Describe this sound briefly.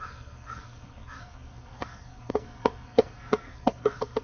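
A bird calling.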